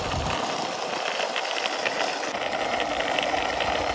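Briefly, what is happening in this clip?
Plastic wheels of a toy school bus rolling over a rough concrete wall top as it is pushed by hand.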